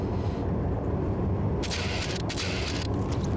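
Steady low rumble of a small powerboat's engine, with wind buffeting the microphone. About one and a half seconds in, a second or so of hissing, crackling noise rides on top.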